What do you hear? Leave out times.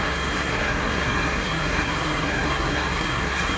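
Heavy diesel engines of a sand-bedder truck and a wheel loader running steadily.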